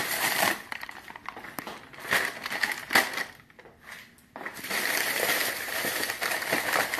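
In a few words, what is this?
plastic bag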